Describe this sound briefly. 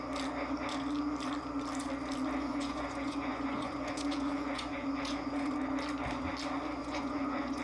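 Close-up crunching and wet chewing of crispy deep-fried pork intestine (chicharon bulaklak), a scatter of sharp crackles, over a steady low hum.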